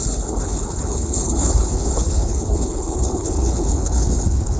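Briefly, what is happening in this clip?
Yellow city tram running on its rails: a steady rumble of outdoor traffic noise.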